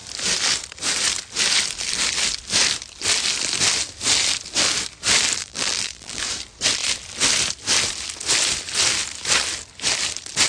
Soundscapes > Nature
Mill St crashing beans shells 11/04/2024
processing dry beans
beans, processing